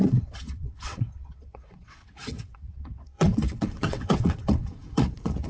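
Handling noise: a run of knocks, thuds and light clinks, with a denser cluster of sharper knocks in the second half.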